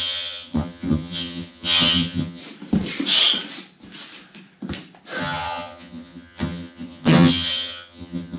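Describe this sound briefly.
Breakfall slap-outs on foam puzzle mats: hands, arms and body slapping and thudding down onto the mats.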